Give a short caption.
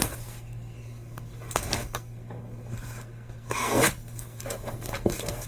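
Packing tape on a cardboard case being cut and torn open: a few short scraping, tearing strokes.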